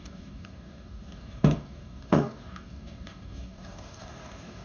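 Slotted silicone spatula stirring thick sauce in a nonstick frying pan, with two sharp knocks against the pan a little under two seconds in, just over half a second apart.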